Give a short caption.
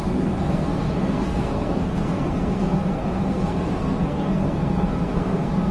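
Steady airport apron noise of a jet airliner at the gate.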